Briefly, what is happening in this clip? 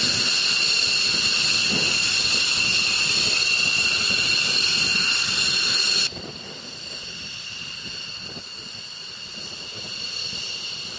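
Twin-turbofan jet engines of F-15E Strike Eagles.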